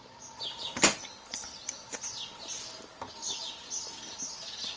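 Small birds chirping nearby, a run of short high notes that slide downward and repeat every half second or so. A single sharp click about a second in.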